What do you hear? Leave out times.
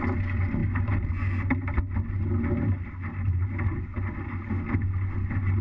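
Wind buffeting the camera microphone and water rushing and slapping along an MC-Scow sailboat's hull as it sails, with occasional sharper splashes.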